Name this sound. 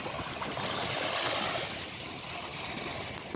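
waves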